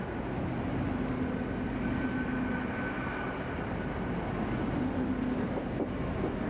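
GWR Intercity Express Train coaches running past along the platform: steady rumble of wheels and running gear with a faint hum that comes and goes, and a single sharp click about five and a half seconds in.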